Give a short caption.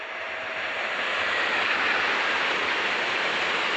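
Renfe AVE Series 102 (Talgo 350) high-speed train passing at speed.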